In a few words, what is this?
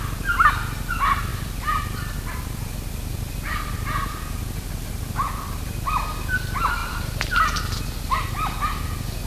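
dog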